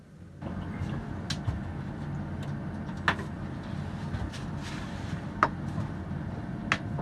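Steady low rumble of a tour bus that comes on abruptly about half a second in, with four sharp clicks or knocks spread through it.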